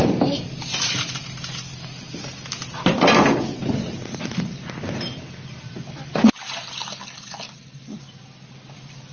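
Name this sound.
machete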